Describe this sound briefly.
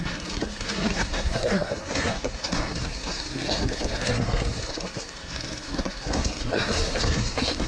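Mountain bike riding down a dry, leaf-covered dirt trail: tyres rolling and crunching over leaves and dirt, with the frame and drivetrain rattling over bumps in irregular surges.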